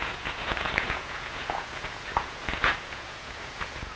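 Irregular clicks and pops over a steady low hiss: the surface crackle of an old film soundtrack.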